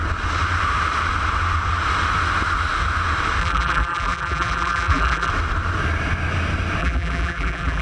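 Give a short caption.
Freefall wind rushing over a GoPro's microphone: a loud, steady rush of noise.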